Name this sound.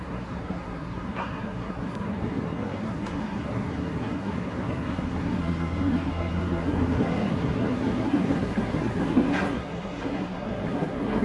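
tram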